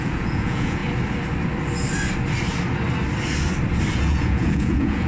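Interior running noise of a Metro-Cammell M-Train electric multiple unit pulling into a station: a steady low rumble from the wheels on the rails, with short hisses now and then as it slows toward a stop.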